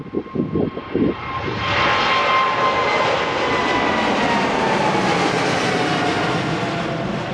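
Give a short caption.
Boeing 777-200's twin GE90 turbofans at takeoff thrust as the jet lifts off and climbs overhead.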